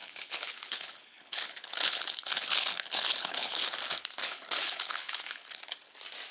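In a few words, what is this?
shrink-wrap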